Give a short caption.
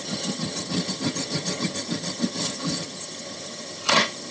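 Oil pastel stick rubbed back and forth on card in faint, quick scratchy strokes.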